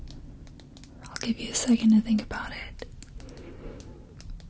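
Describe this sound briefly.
A woman's soft-spoken voice close to the microphone.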